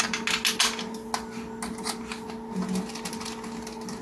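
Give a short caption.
Irregular clicks and knocks of hard 3D-printed plastic parts being handled and small machine screws being driven with a precision screwdriver.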